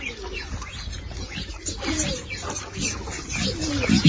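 Several birds calling over one another: short, low, gliding cooing calls mixed with higher chirps.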